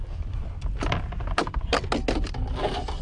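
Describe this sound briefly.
Scattered knocks and clatter as a freshly landed fish and the landing net are handled on the aluminium deck of a fishing boat, over a steady low rumble.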